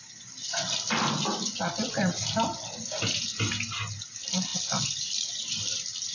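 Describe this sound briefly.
Kitchen tap running in a steady stream into a stainless steel sink while silver trays are rinsed and scrubbed under it, with occasional knocks.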